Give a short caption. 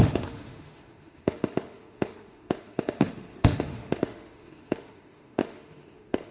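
Aerial fireworks shells bursting overhead.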